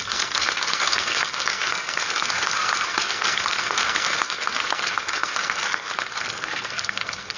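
Crowd applauding, with a few close, sharp individual claps standing out; the clapping is fullest in the first few seconds and tapers off toward the end.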